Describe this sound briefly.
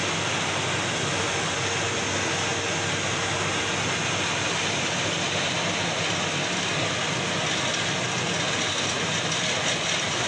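Borewell drilling machine running steadily: a loud, constant mechanical noise with a rushing hiss.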